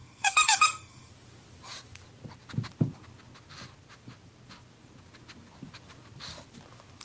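Squeaker inside a plush ladybug dog toy squeezed in four quick squeaks, then a small dog panting with a few soft thumps and clicks of movement.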